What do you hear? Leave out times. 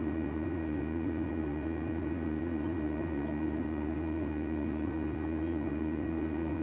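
Boeing 737-900ER's CFM56-7B turbofan engines heard from inside the cabin during the climb: a steady drone carrying a hum of several held tones over a low rumble.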